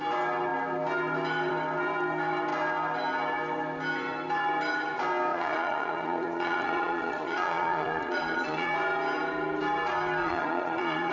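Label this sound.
church bells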